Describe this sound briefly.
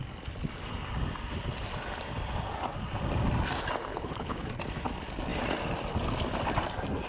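Electric mountain bike rolling along a dirt singletrack, with wind rushing over the microphone, tyre noise on the dirt, and scattered clicks and rattles from the bike over bumps.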